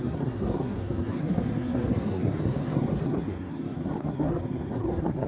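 Wind buffeting the microphone on the bow of a moving jet boat, over the steady drone of the boat's engine and the rush of water.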